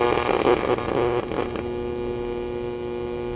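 AC TIG welding arc from a Sanjoe TIG200P AC/DC welder on 2 mm aluminium sheet, at 100 A, 120 Hz AC frequency and 25% electrode-positive balance. The arc strikes suddenly with a harsh crackle for about two seconds, then settles into a steady buzzing hum.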